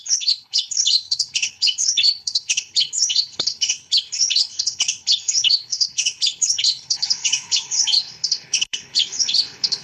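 Long-tailed shrike (cendet) singing a fast, unbroken chatter of short, high chirps and trills.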